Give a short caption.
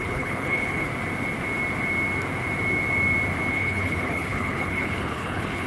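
A train running past.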